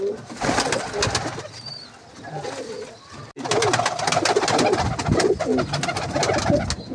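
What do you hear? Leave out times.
Domestic pigeons cooing continuously in a loft, a low warbling murmur.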